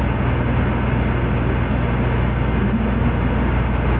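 Steady, loud, muffled rushing noise with a low hum underneath, unchanging throughout: heavily boosted background noise and static of a room recording, with no speech.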